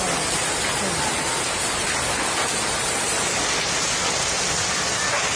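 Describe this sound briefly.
Heavy rain and hail pouring down onto wet ground in a steady dense hiss.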